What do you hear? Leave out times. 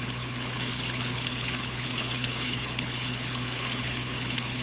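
Shielded metal arc (stick) welding arc crackling and sizzling steadily as a flat-position fillet bead is run. Underneath is the steady low hum of an engine-driven generator welding machine.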